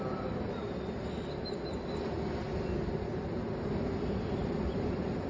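Steady low rumble of ocean surf breaking on a beach, with a few faint, short high bird chirps about one and a half seconds in.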